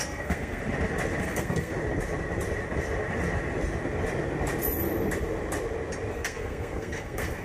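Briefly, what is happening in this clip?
Indian Railways sleeper coaches rolling past at close range, a steady rumble with irregular sharp clacks of the wheels over rail joints and a faint steady high whine above.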